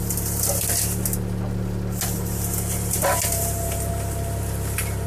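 CAT 303C CR mini excavator's diesel engine running steadily, its note shifting slightly about two and a half seconds in. Over it come sharp cracks and snaps, in a cluster near the start and then singly, as the bucket works through brush and branches.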